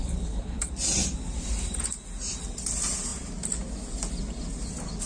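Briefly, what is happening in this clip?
Plastic hose coupling and wall tap clicking and knocking as a washing machine's inlet hose is fitted to the tap.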